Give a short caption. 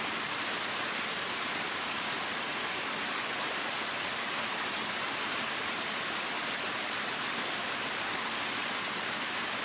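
Steady rushing of a forest stream tumbling over small rocky cascades.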